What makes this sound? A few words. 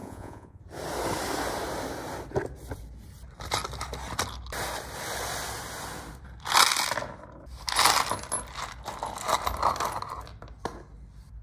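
brass screws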